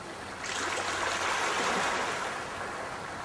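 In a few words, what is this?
ocean waves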